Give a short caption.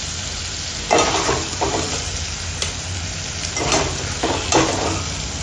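A long steel ladle scraping and knocking against a metal cooking pot as thick chicken masala is scooped out, with several sharp clinks spread through the scooping. The thick masala sizzles quietly in the pot on the hot stove underneath.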